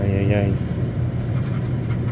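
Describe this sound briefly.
A scratch-off lottery ticket's coating being scraped with a pencil-style scratcher in quick repeated strokes, over a steady low hum.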